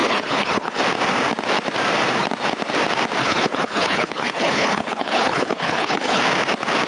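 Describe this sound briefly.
A dense barrage of aerial firework shells launching and bursting in rapid succession, the bangs overlapping into a continuous volley with no pause.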